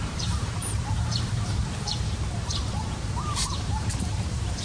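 Short, high bird chirps, repeated about once a second, over a steady low rumble.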